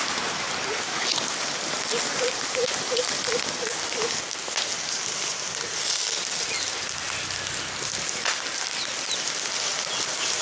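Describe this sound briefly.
Wood fire crackling, with scattered sharp pops over a steady hiss.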